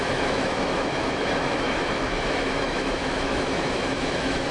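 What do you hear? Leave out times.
Freight train rolling past close by.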